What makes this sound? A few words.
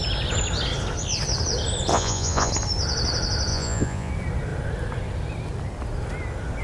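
songbird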